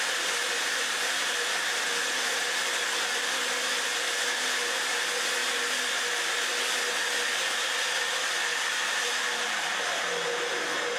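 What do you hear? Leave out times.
SuperFlow flowbench motors running steadily, drawing air through a ProComp 190cc cylinder head's exhaust port during a flow test: a constant rush of air with a steady whine.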